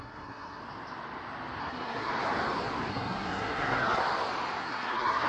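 Road traffic passing: tyre and engine noise of a vehicle swelling up from about one and a half seconds in and staying loud.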